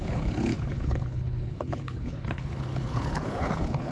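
Skateboard wheels rolling over concrete: a steady low rumble with scattered small clicks and knocks from the board.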